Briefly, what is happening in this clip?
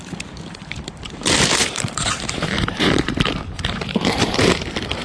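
Rustling and crunching of movement through dry leaves and undergrowth.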